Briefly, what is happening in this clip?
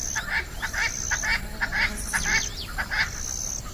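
Birds and insects chirping.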